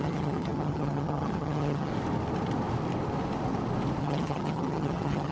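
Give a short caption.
Steady road and engine noise of a car driving, heard from inside the cabin.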